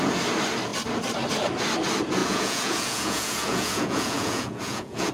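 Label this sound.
water spray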